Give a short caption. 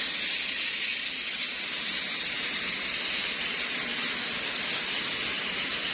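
Several battery-powered toy trains running on plastic track: a steady whirring hiss from their small motors and wheels.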